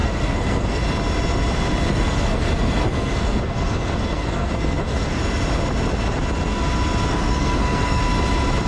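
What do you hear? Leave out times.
UH-60 Black Hawk helicopter heard from inside its cabin: loud, steady rotor and engine noise with a constant high whine.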